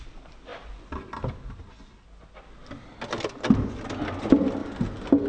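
Scattered light knocks and clicks of handling in a kitchen, quieter in the middle, with a quick run of sharper clicks from about three seconds in.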